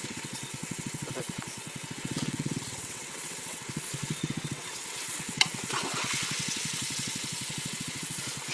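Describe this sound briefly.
Mutton curry simmering and sizzling in a metal pot, with the metal ladle clinking against the pot now and then.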